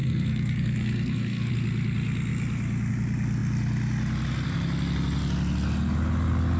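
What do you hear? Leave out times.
Verner Scarlett 9S nine-cylinder air-cooled radial aircraft engine running steadily, driving a wooden propeller.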